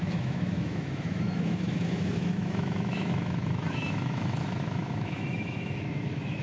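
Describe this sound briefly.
Small motorcycle-type engine running steadily while riding through busy street traffic.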